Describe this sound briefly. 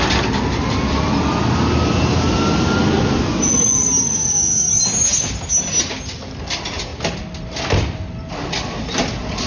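Garbage truck working at the curb: its diesel engine runs and revs up and down under load, with a whine that rises and falls.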